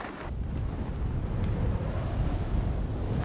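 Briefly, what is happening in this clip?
Wind buffeting the microphone of a helmet-mounted camera, mixed with skis sliding and scraping over snow on a downhill run.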